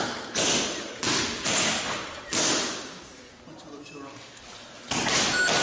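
Boxing gloves smacking leather focus mitts in quick combinations: about five punches in the first three seconds, then more from about five seconds in, each echoing briefly.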